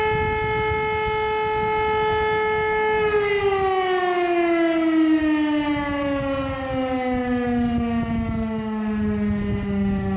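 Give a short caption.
Civil defence siren winding down.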